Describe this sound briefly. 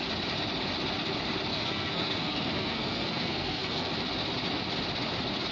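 Eicher 557 tractor engine running under load, driving a tractor-mounted combine harvester whose unloading auger pours threshed grain into a trailer: one continuous, even mechanical din.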